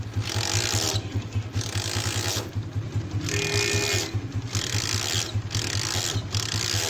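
Honda CG 125's single-cylinder four-stroke engine idling with a steady rapid beat. Over it come about six separate bursts of scraping, each up to a second long, from a spanner being worked on the kick-start lever's bolt.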